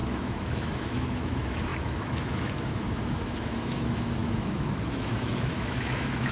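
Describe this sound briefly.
Motor yacht's engine running steadily across the water: a low, even drone.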